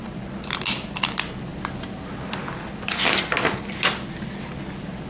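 Plastic Lego pieces clicking as they are handled and pressed together: a sharp click about a second in, a few lighter clicks just after, then a short rattle and another click about four seconds in.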